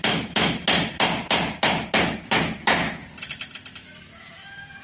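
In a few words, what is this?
hammer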